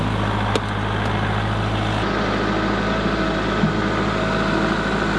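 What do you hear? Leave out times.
Compact Kubota tractor's diesel engine running steadily as it drives, its pitch shifting a few times, with occasional sharp knocks and rattles.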